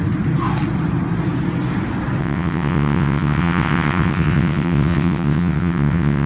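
Wind buffeting the phone microphone, giving a steady, gusty low rumble with a faint rise of hiss about three and a half seconds in.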